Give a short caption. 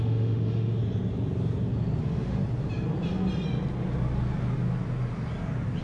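Steady low rumble of an idling engine, with street background noise.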